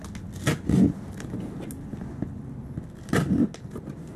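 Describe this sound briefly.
Clear packing tape being picked at and torn off a cardboard box, and its flaps pulled open.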